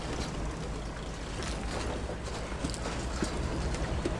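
Engine of a rock-crawling pickup running at low speed as it climbs over a boulder, a steady low rumble with scattered clicks and knocks.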